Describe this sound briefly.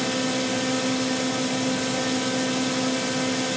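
Steady electrical hum, one unchanging pitch with a stack of overtones, over a constant hiss.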